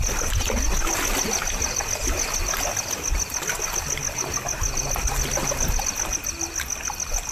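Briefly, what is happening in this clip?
Night ambience at a lake edge: insects trilling steadily in a high, rapid pulse, over water trickling and lapping. Scattered bumps break in.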